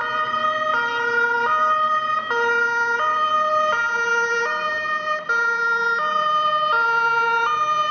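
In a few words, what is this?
fire engine siren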